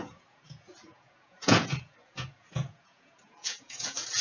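Trading cards and a foil pack wrapper being handled on a glass-topped table: a few short rustles and taps, then a longer crinkling rustle near the end as the next pack is picked up and opened.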